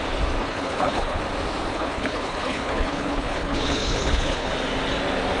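Heavy diesel machinery running steadily: an excavator working while loading dump trucks, with a couple of sharp knocks.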